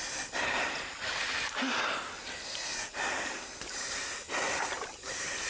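Heavy, hissing breaths, about one a second, the hard breathing of exhaustion after a struggle with an anaconda.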